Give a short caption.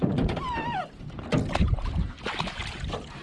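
Water splashing and knocking against the side of a small boat as a rainbow trout is released back into the lake, in a run of sharp, uneven splashes.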